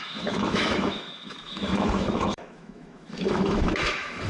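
Bursts of rushing, hissing noise from a leaking underfloor pipe under pressure, picked up as the acoustic leak detector's ground microphone is set down at points on the wooden floor. The noise comes and goes, with a quieter gap a little before the middle.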